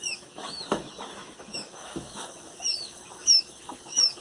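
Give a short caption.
Newly hatched quail chicks, Chinese painted and giant quail, peeping.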